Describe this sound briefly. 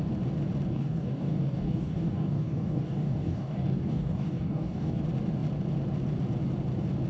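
Steady cabin drone of a Boeing 747-8 climbing out: its GEnx engines and the airflow over the fuselage, heard from a window seat over the wing as an even low rumble.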